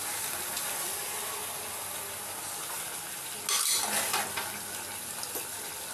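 Chicken curry sizzling in a pan as it is fried down, with a spoon scraping and clattering against the pan once about three and a half seconds in.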